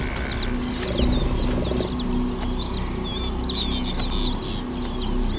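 Many small birds chirping, a dense scatter of short, quick high notes that slide up and down in pitch, over a low steady hum.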